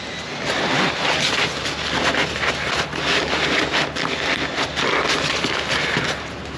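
Nylon compression sack being cinched down: its straps pulled through the buckles and the fabric rustling, a dense run of short rasps and crinkles starting about half a second in.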